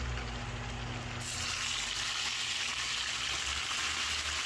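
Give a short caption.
Pork frying in a pot with garlic and hot peppers.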